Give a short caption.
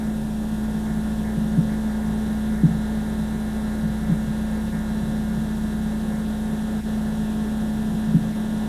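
Steady electrical hum on the audio track, with light hiss and occasional short clicks scattered through. No bells are ringing.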